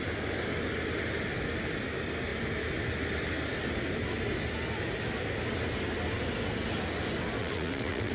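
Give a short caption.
Steady running and road noise from a moving vehicle heard from inside at an open window.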